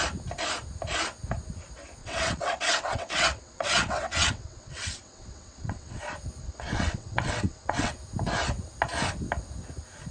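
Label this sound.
card scraper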